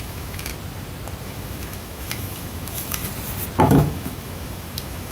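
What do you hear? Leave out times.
Small plastic Lego bricks clicking and tapping as a model is handled.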